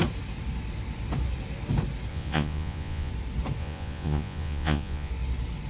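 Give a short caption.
A car driving in the rain, heard from inside the cabin.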